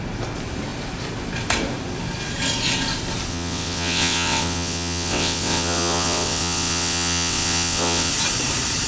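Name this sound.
knife cutting fabric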